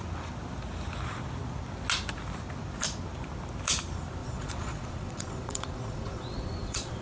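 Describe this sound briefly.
Smith & Wesson Model 58 .41 Magnum revolver being handled: scattered light metallic clicks and clinks.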